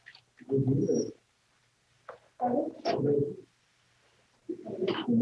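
A person's voice making three short vocal sounds, each about a second long, about two seconds apart, with no words that can be made out.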